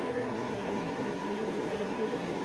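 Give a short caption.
Maruti 7.5 HP belt-driven piston air compressor on a 500-litre tank running steadily, its electric motor driving the pump with an even mechanical hum.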